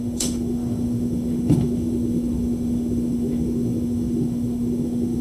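A few faint clicks, two of them clearer about half a second and one and a half seconds in, as the minute hand of a quartz grandfather clock is turned by hand, over a steady low hum.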